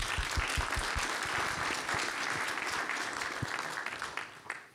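Audience applauding: dense clapping that starts at once and slowly thins out, dying away near the end.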